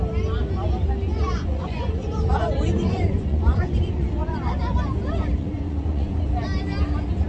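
An open-air zoo mini train runs with a steady low rumble and a hum that shifts pitch in steps. A girl close by talks over it throughout.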